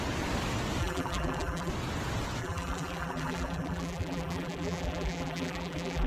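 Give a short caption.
Ocean surf breaking and washing through boulders at the foot of a rock ledge, a continuous rushing wash, with wind on the microphone adding a low rumble.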